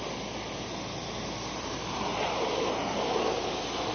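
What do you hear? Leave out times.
Pressure washer jet spraying onto a zero-turn mower's wheel and deck, rinsing off truck-and-trailer wash.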